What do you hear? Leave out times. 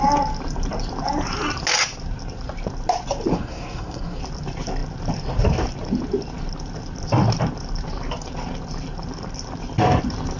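A pan of chicken stew in tomato sauce simmering with a faint steady bubbling hiss.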